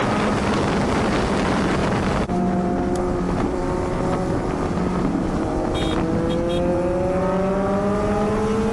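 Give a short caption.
Kawasaki Z900's inline-four engine accelerating hard through the gears.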